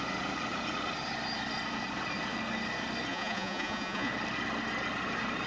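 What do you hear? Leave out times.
Borewell drilling rig running steadily, its engine drone mixed with the rush of water and slurry being blown up out of the bore casing. The water gushing from the hole is the sign that the bore has struck water.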